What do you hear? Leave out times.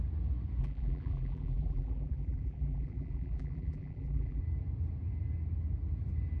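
Steady low rumble of a Tokaido Shinkansen train running, heard from inside the passenger cabin.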